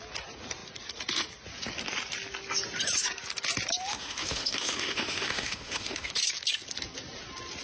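Plastic food wrapper crinkling and rustling in irregular bursts as it is handled and pulled at, with scattered sharp clicks.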